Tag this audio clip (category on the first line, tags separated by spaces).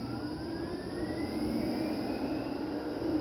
Soundscapes > Urban
rail tram tramway